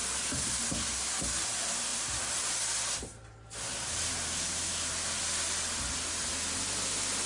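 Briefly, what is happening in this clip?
Water hose spraying inside a boat's anchor locker, washing it out.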